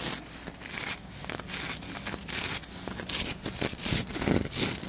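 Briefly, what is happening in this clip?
Close-miked scratching and crackling of fingertips rubbing and tapping over a rough amethyst crystal cluster.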